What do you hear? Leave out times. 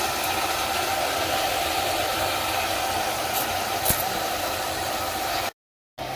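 A steady whirring hum with a hiss, with a few faint clicks over it.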